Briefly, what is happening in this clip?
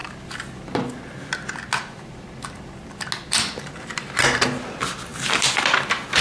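Lego plastic parts being handled and fitted: rubber tyres pressed onto wheel rims and wheels snapped onto the model, giving scattered sharp plastic clicks.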